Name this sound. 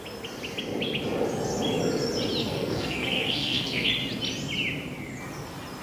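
bird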